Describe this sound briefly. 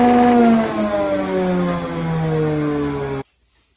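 Kity 636 planer/thicknesser running with a whine.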